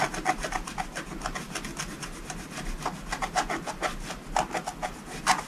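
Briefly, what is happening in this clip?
Wooden scratch-art stylus scraping the black coating off a scratch-art sheet in faint, rapid short strokes that come in runs, with a few sharper single scrapes.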